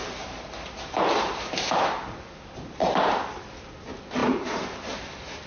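Ankle boots knocking and thudding on a hard plank floor as they are pulled on and stepped into. The knocks come irregularly, about five of them, the loudest between one and three seconds in.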